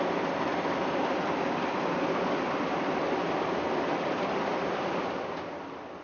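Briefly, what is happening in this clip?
18-inch Vornado window fan running on high: a steady rush of air over a motor hum.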